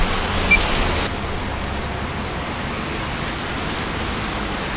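Steady rush of street noise from road traffic, with a brighter, louder hiss for about the first second that then drops to a steady lower rush.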